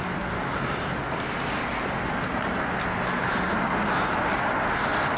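City street ambience with steady traffic noise and a faint low hum, slowly growing louder.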